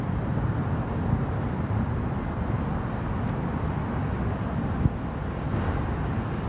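Steady road traffic noise from cars passing on a busy city street, with some wind rumbling on the microphone.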